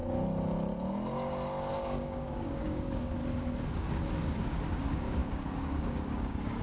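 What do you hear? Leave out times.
2020 Ford F-150's 5.0L V8 running through high-flow pipes and a MagnaFlow exhaust, heard from inside the cab while driving.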